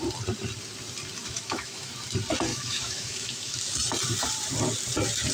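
Mashed potato mixture with onion and green chilli frying in oil in a nonstick pan, a light steady sizzle, with irregular scrapes of a spatula stirring and pressing it against the pan.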